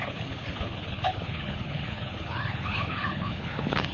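Diesel engine of a Chiến Thắng cargo truck running steadily under load as it climbs a dirt slope carrying a heavy load of acacia logs. There is one sharp click near the end.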